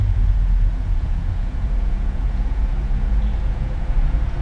all the mornings of the ... - sept 5 2013 thursday 04:46